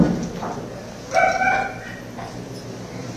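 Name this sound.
animal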